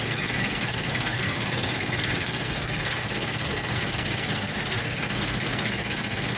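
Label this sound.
bicycle freehub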